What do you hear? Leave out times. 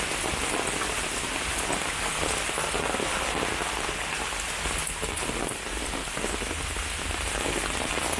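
Steady rain falling, an even patter with no break.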